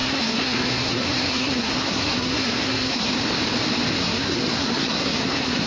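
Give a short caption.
Steady drone of a Van's RV-10's piston engine and propeller in flight, mixed with rushing airflow noise.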